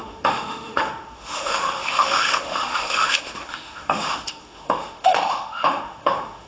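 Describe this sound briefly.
Wooden spoon stirring milk with melting margarine in a metal saucepan, scraping and swishing around the pan, with about six sharp knocks of the spoon against the pan's side.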